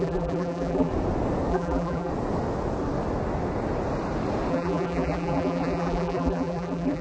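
Hurricane wind and surf making a steady rushing noise, with wind buffeting the microphone.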